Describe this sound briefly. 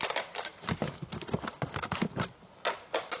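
Rattling antlers clashed and ground together in rapid runs of sharp clicks and knocks.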